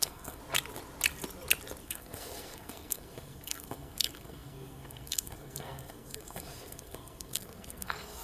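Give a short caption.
Close-up eating sounds: a person chewing and biting food, with irregular sharp wet clicks and an occasional crunch.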